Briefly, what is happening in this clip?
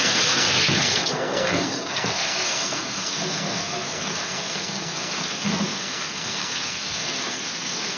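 Shower water spraying onto potted houseplants and into a bathtub, hosing the dust off their leaves: a continuous hiss of running water.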